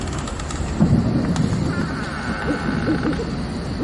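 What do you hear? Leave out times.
Rain and thunder ambience: a steady hiss of rain.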